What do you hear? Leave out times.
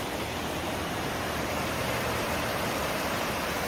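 River water rushing over shallow rapids: a steady, even wash of noise.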